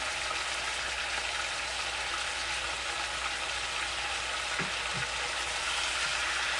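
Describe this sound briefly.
Raw chicken pieces frying in hot oil and ghee in a nonstick pan, a steady sizzle with stirring from a silicone spatula.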